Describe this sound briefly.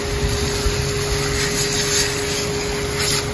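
Garden hose spray nozzle spraying water onto a dog's legs and the wet concrete: a steady hiss of water, with a steady hum under it.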